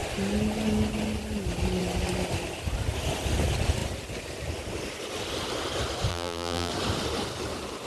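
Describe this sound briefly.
Sea waves washing against a rocky shore, with some wind on the microphone.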